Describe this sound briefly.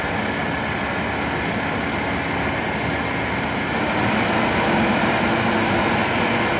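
Leach rear-loader garbage truck's diesel engine running steadily at the curb.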